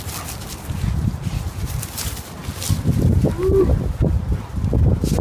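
Dogs, a pit bull and a Muscle Mastiff, playing chase on a grass lawn. In the second half there is a run of dull thuds from running paws, getting louder, with a brief dog vocalization a little past the middle.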